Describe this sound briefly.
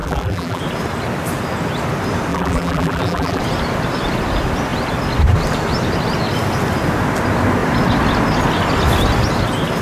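Steady rain falling through the woods.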